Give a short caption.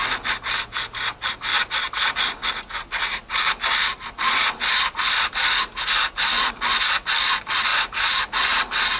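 Stiff paintbrush bristles scrubbing dirt off a two-stroke STIHL hedge trimmer engine's cooling fins and flywheel in quick back-and-forth strokes.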